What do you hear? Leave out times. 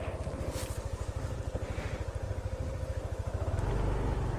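Yamaha NMAX scooter's single-cylinder engine idling with an even low pulse.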